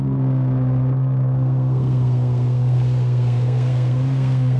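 Jet ski engine running at a steady speed, a loud, even drone.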